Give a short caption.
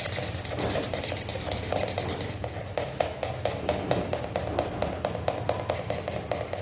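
Black felt-tip marker scribbling on paper in rapid back-and-forth strokes as it colours in a solid area.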